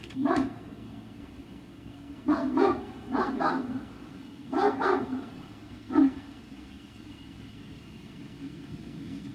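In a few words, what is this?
dog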